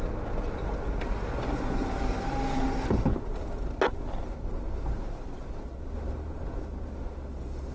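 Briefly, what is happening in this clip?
A 4x4's engine running low and steady as it crawls up a loose rocky trail.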